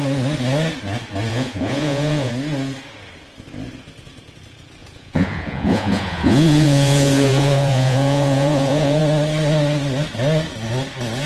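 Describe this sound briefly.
Dirt bike engine riding a forest trail, its pitch rising and falling with the throttle.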